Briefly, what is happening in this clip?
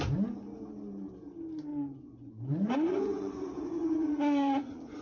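Kaabo 1100 W electric hub motor spinning up unloaded under throttle, driven by a Ninebot Max G30D controller fed 65 V.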